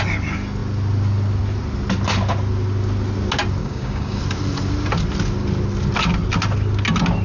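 Irregular sharp clicks and knocks of hard plastic and metal as a plastic radiator support cover and parts are lifted and handled at the front of a pickup's engine bay, over a steady low hum.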